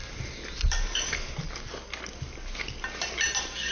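Metal spoons scraping and clinking on ceramic plates as the last of the rice and strogonoff is scooped up, with a few sharp clinks, several of them close together about three seconds in.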